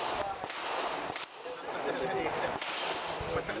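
A few sharp gunshot cracks, some in quick pairs, over a steady background of voices talking.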